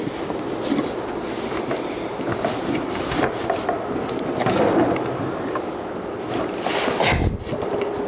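A wooden cabinet on caster wheels being tipped and turned over by hand: scattered wooden knocks and clunks from the box and its casters, with one heavy thump about seven seconds in as it comes down.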